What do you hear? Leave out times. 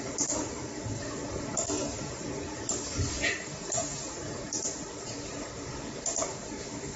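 Computer mouse buttons clicking.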